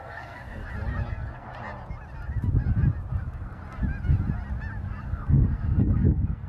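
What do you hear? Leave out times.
A large flock of geese honking in flight overhead, with many calls overlapping without a break.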